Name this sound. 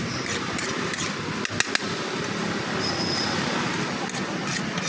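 spatula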